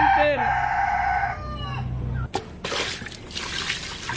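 A rooster crows once: a long call that rises, holds and trails off about one and a half seconds in. About three seconds in, a rushing hiss of noise starts.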